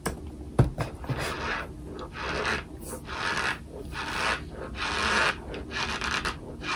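Cornstarch being chewed in the mouth: a steady, rhythmic squeaky crunch, about one chew every half second or so. A single sharp knock a little over half a second in.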